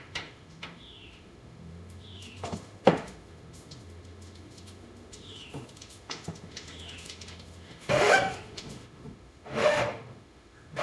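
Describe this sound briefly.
Oil filter wrench pliers and hands working spin-on diesel fuel filters loose: scattered metallic clicks and knocks.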